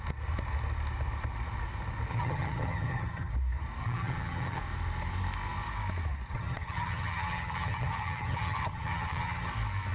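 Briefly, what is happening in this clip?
Honda Rancher ATV's single-cylinder four-stroke engine running steadily as it rides a rough mud trail, a heavy low drone with frequent knocks and rattles from the bumps.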